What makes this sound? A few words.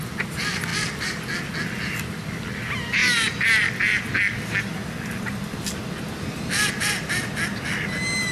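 duck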